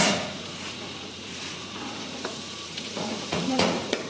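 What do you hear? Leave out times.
Long metal spoon stirring rice and browned vermicelli frying in a large aluminium pan: the grains sizzle and the spoon scrapes through them against the pan.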